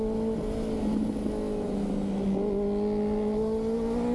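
Motorcycle engine running at a steady cruising pitch, the note sagging slightly midway and then climbing as the bike speeds up near the end, over a low wind rumble on the microphone.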